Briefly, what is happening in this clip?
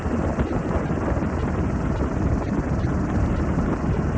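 Helicopter noise: a steady, dense rotor and engine drone with a thin, steady high whine above it.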